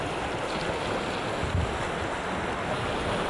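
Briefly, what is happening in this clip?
River rapids rushing steadily, an even churning of whitewater.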